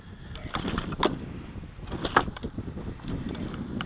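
A few short, sharp clicks and knocks of objects being handled on a cluttered workbench, over a steady low rumble of background noise.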